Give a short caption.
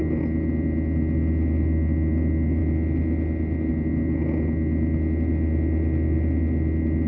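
Jet airliner cabin noise during climb after takeoff: the engines and airflow make a steady low drone with a steady high-pitched whine on top.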